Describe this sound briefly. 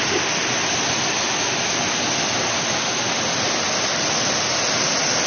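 A waterfall pouring into its plunge pool: a steady, even rushing hiss, with a few faint ticks.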